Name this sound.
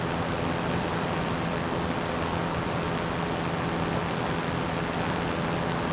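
ultralight aircraft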